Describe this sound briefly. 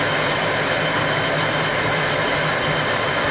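Lathe running steadily while a cutting tool turns down a white plastic rod: a loud, even machine hum with several fixed tones.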